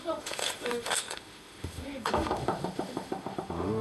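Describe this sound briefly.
Metal pot and boiled sea-snail shells clinking and clattering against a wire strainer in a metal sink as the shells are drained.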